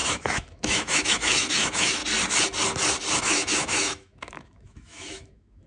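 240-grit sandpaper rubbed by hand over a textured chalk-paint finish in quick back-and-forth strokes, about five a second, lightly sanding down the raised peaks. It pauses briefly about half a second in and stops a little over four seconds in.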